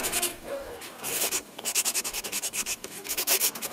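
Writing on paper by hand: quick scratchy strokes in several short spurts.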